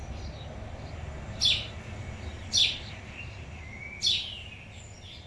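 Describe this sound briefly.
Small birds chirping in quick short calls.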